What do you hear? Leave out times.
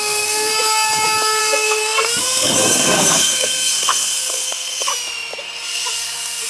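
Twin 65 mm E-flite electric ducted fans, driven by brushless motors on a foam RC jet model, whining steadily in flight.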